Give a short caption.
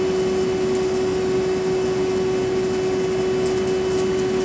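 Steady electric fan hum, one constant tone over a soft whoosh of air.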